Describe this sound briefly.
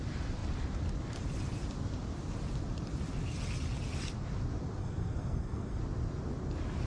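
Wind rumbling on the microphone, with a few sharp clicks and brief rustles of a spinning rod and reel being handled.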